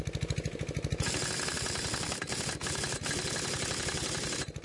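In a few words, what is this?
impact wrench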